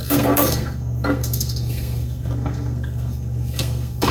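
Nylon zip tie being pulled tight around a lawnmower handle's control cable: a few short ratcheting clicks and plastic rustles, clustered about half a second in and again near the end, over a steady low hum.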